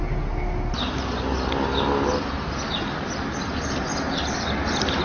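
Many small birds chirping in quick, short high notes, starting about a second in, over steady background noise.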